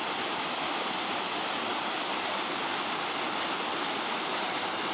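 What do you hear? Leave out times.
Small waterfall and shallow rocky stream running, a steady rush of water.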